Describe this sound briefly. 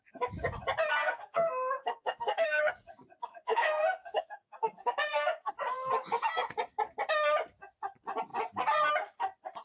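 A flock of backyard chickens calling loudly, one call after another, hens clucking and cackling and roosters crowing.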